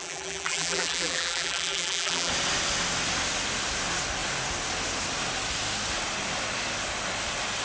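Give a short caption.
Low-pressure abrasive water jet cutting a steel pipe: a steady hiss of the high-pressure water-and-abrasive stream against the metal.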